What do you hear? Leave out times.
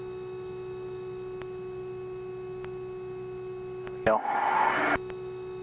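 Steady cockpit hum of a Piper PA46 Mirage in flight: one unchanging pitch with a row of overtones, level throughout.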